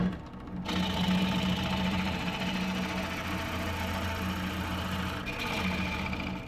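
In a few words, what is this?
lathe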